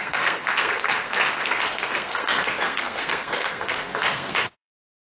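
Audience applauding: many hands clapping in a dense, irregular patter that cuts off suddenly near the end.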